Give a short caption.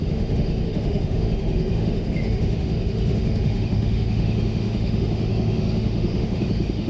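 Helicopter engine and rotor noise heard from inside the cabin: a loud, steady drone with a rapid low beat underneath.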